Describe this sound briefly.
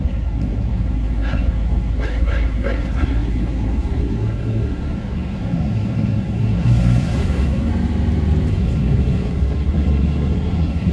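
Vintage tractor engines running in a steady low rumble as the tractors pass in procession.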